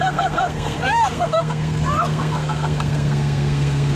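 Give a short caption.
Porsche 924S four-cylinder engine heard from inside the cabin, pulling hard on track.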